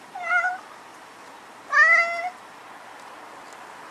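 Domestic cat meowing twice, a short call about half a second in and a longer one about two seconds in, each rising slightly in pitch. The cat is calling at an insect resting on the window screen.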